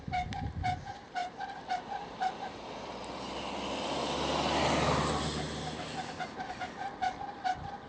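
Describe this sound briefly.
A vehicle passes.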